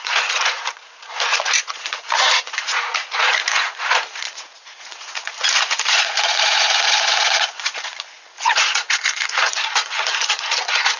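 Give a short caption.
Metal tool chest drawers sliding open and shut on their runners, with loose hand tools clattering and clinking inside.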